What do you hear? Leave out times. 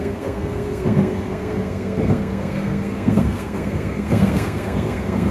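Tram traction motors heard from inside the car.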